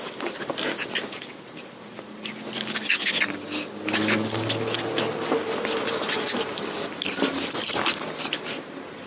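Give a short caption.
Pug puppy playing with a fluffy plush toy on a wooden floor under a sofa.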